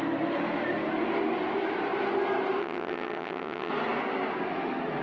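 A pack of late model stock cars' V8 engines running together at racing speed, a steady loud drone of several engines at once that swells slightly about two seconds in.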